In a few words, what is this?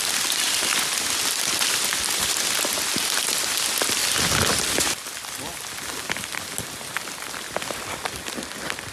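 pattering noise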